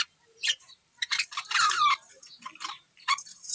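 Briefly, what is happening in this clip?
Budgerigar chicks chirping.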